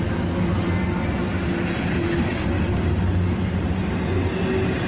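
Double-stack intermodal well cars of a freight train rolling past: a loud, steady rumble of steel wheels on rail.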